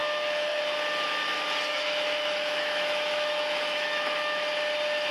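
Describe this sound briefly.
Chencan CC-MS1325AC CNC router running, its electric spindle giving a steady high whine with a few fixed tones over a machine hiss.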